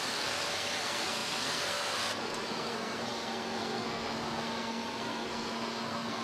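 Steady hiss and hum of car-assembly-plant machinery. The sound changes abruptly about two seconds in to a duller machine hum, with a steady low drone and a faint whine that slowly rises in pitch.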